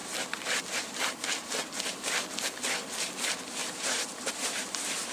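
Quick, steady footsteps, about four a second.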